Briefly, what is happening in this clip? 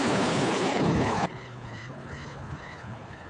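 Loud surf breaking.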